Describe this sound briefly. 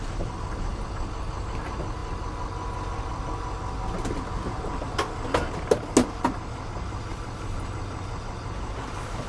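School bus engine running steadily as the bus rolls slowly over a gravel road, heard from inside the cab.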